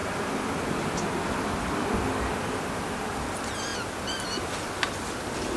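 Steady outdoor hiss of a wooded hillside. About three and a half seconds in, a bird calls a short series of quick, warbling high chirps, and a sharp tick follows near the end.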